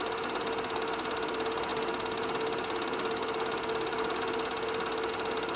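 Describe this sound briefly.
Film projector running: a steady mechanical whir and clatter with one constant tone, unchanging across the cuts in the film.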